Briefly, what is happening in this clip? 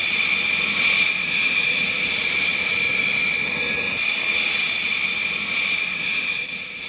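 Dassault Rafale fighter jet's twin Snecma M88 turbofan engines running on the ground, a steady high-pitched whine over a rushing noise.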